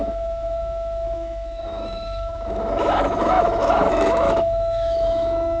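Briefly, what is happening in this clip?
Axial SCX10 Jeep JK Rubicon RC crawler's electric motor and geared drivetrain: a faint steady whine throughout.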